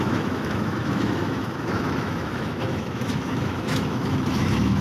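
Motor vehicle engine running with a steady low rumble, swelling briefly near the end.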